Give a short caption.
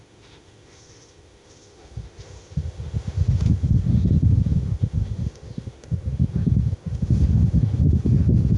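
Wind buffeting the phone's microphone.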